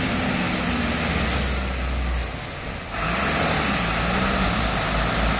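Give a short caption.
Heavy diesel truck engines pulling up a hill.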